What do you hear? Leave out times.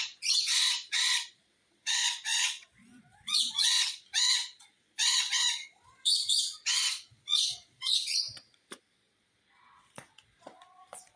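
Lory giving a long run of loud, harsh, shrill screeching calls, each a short burst, repeated in quick succession.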